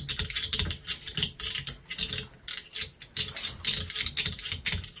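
Quick, irregular light clicking and tapping of a hand tool on the copper windings and steel core of a washer-dryer motor stator, several clicks a second, as the copper is knocked and pulled loose for scrap.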